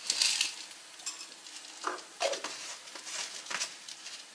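Kitchen handling sounds: a few short clatters and clinks of dishes and utensils, spread across a few seconds, while spices are being added for a sauce.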